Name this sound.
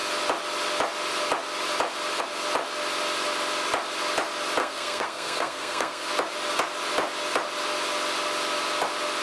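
mallet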